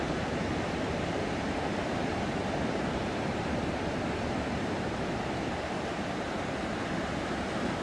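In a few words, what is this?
ocean waves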